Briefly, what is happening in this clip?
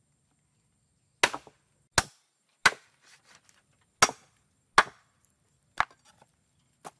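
Meat cleaver chopping raw beef ribs on a thick wooden chopping block.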